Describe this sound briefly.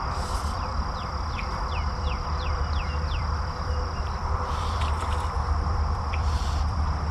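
Outdoor lakeside ambience: insects keep up a steady high-pitched drone, and a bird gives short falling chirps in quick runs, over a constant low rumble.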